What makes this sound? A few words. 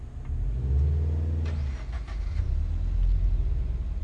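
car engine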